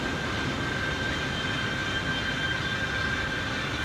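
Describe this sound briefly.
A steady mechanical hum with hiss and several high whining tones that slowly shift in pitch, unchanging in level throughout.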